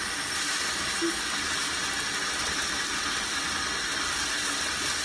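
Bathtub faucet running at high pressure, its stream pouring onto a bubble bar held in it and splashing into foamy bath water: a steady hiss.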